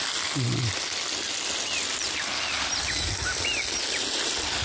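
A steady hiss, with a small bird giving several short, quick chirps in the middle. A brief low voice sound comes near the start.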